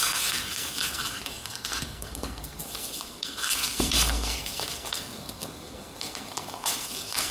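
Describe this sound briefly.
A sheet of A4 paper rustling and crinkling as it is handled and folded, with creases pressed and rubbed flat by hand against a board.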